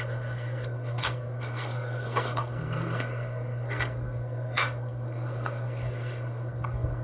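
Black cardboard Zippo gift box being handled and opened: the lid sliding and rubbing off, with a few light taps and clicks, the sharpest a little past a second and about four and a half seconds in. A steady low hum runs underneath.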